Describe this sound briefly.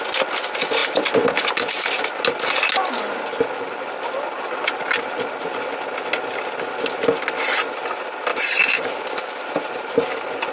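Scattered clicks, clinks and scrapes of flat-pack bookcase assembly: particleboard panels being handled and set against each other, and small metal screws and fittings jangling, with quiet stretches between.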